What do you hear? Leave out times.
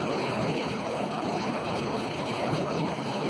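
Steady rush of heavy rain pouring onto the tracks and platform roof, mixed with the running noise of a long passenger train passing at speed.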